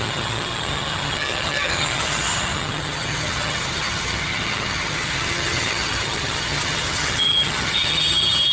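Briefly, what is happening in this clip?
Jet engine roar of a twin-engine airliner climbing away after takeoff.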